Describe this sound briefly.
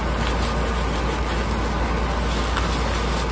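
Plastic bubble wrap being handled and pulled open.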